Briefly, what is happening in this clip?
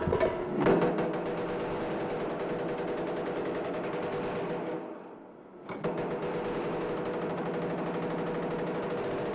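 Power hammer running with rapid, even strikes on a sheet-steel panel, forming a tuck and hammering it closed to shrink and thicken the metal.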